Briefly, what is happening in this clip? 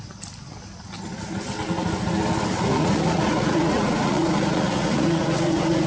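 A motor engine running.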